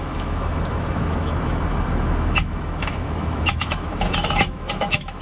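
Farm tractor engine idling steadily, with several short metallic clinks in the second half as a hitch pin is handled at the drawbar.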